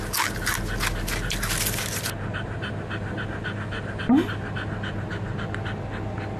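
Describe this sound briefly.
A dog panting quickly and evenly throughout. Over it, a low thump, two short noisy bursts.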